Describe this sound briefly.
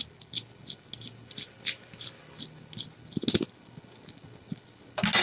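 Small steel drill-gearbox parts handled and turned by hand.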